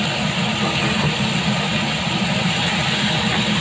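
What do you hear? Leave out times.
Lamb chops sizzling steadily in a ridged grill pan over a steady low hum.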